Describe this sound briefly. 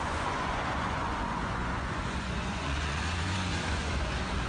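Articulated trolleybus driving off along a city street: a steady low hum with tyre and road noise, amid light traffic.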